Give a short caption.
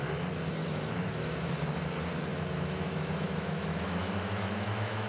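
Speedway motorcycles, 500 cc single-cylinder methanol engines, racing as a pack at high revs with a steady loud engine note.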